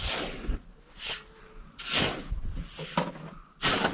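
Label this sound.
shovel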